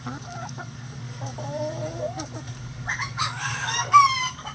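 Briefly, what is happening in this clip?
Backyard chickens clucking softly as they forage.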